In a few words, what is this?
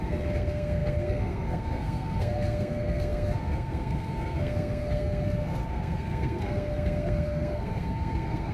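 level crossing alarm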